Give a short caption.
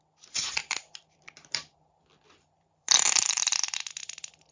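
Slime and air squeezed out through the neck of a rubber balloon: after a few light clicks, a run of wet, spluttering bursts.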